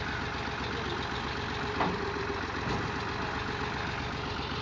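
New Holland Fiat 480 tractor's diesel engine running steadily, with one sharp knock about two seconds in.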